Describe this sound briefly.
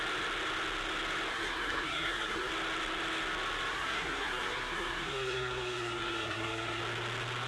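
Kid kart engine heard from an onboard camera, loud and held at a steady pitch at a constant throttle.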